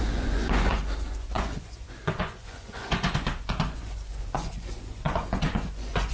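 Handwriting an equation: irregular light taps and scratches of a writing tool, over a steady low electrical hum.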